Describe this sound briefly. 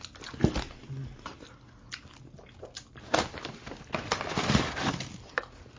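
Close-up eating sounds: irregular biting and chewing of sandwiches.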